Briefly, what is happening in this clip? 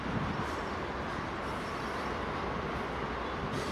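Freight train's tank cars rolling past: a steady noise of steel wheels on rail.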